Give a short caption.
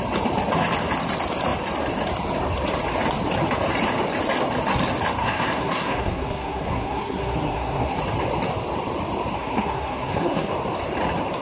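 Heavy rain drumming on the window ledge and on the phone recording it: a dense, steady patter of drops.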